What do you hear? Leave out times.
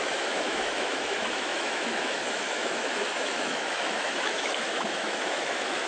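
Shallow creek water running steadily over its bed, a constant even rush of flowing water.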